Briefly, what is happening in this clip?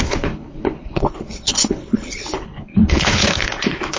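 Crunching bites and chewing of a Maltesers Teasers chocolate bar with crisp malt pieces in it.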